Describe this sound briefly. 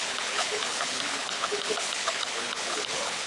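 A steady hiss of outdoor background noise.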